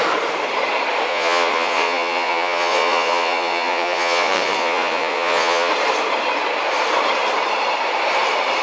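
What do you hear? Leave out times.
A container freight train rolling past close by, its wagon wheels going clickety-clack over the rail joints in a regular repeating beat over a steady rolling rumble and hiss.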